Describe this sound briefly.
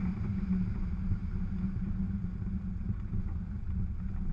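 Light aircraft's piston engine idling as it taxis, a faint steady low drone with some wind on the microphone.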